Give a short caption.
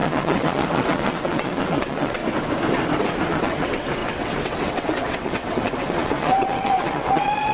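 Steam-hauled passenger train rolling past close by, carriage wheels clattering over the rail joints.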